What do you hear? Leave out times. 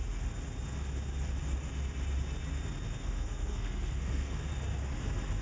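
Butler Newall CNC strut grinder running: the grinding wheel working a shaft turning in the chuck. A steady hiss over a low rumble, unchanging throughout.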